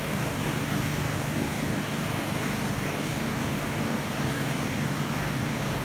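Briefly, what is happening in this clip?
Industrial air blower running steadily, a loud rush of air with a low hum, forcing air through a duct into the bottom of a sintering bed.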